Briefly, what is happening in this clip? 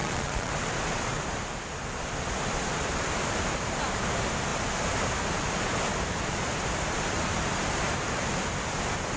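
Glacier-fed waterfall rushing through a narrow rock gorge, a steady, loud roar of falling water.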